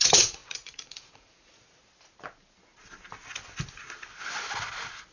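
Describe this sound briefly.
Folding laptop stands being handled and set down on a wooden table: scattered clicks, knocks and clacks of metal and plastic parts.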